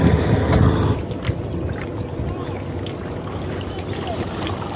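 Shallow water sloshing and splashing as a person wades and sweeps a hand net through it, with a few faint clicks.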